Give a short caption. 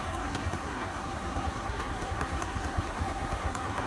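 Stone NT310-H laptop keyboard.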